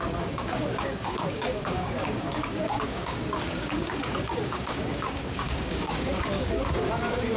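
Horses' hooves clip-clopping as several horses walk past at a slow pace, sharp irregular clicks a few times a second, over a murmur of voices.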